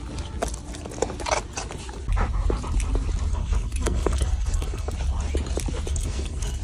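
Golden retriever panting as it walks on a leash, with scattered light clicks. A low rumble comes in about one and a half seconds in and stays on.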